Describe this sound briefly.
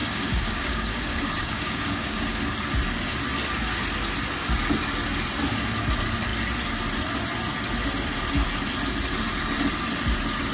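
Bathroom sink faucet running steadily, water pouring into the basin as plastic combs are rinsed under the stream.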